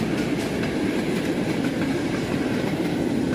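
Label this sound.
train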